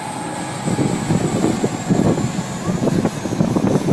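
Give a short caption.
Aston Martin DB7 GT spinning down on a chassis dyno after a power run: the rollers, driven wheels and drivetrain whine in a pitch that falls slowly and steadily as they coast to a stop. Irregular low thumps run underneath, and the whole sound slowly fades.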